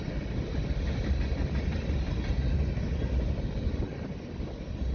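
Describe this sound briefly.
Freight train of gondolas and covered hopper cars rolling past with a steady rumble and clatter of steel wheels on the rails.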